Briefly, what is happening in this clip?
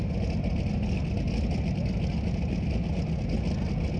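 Light modified pulling tractor's engine idling steadily.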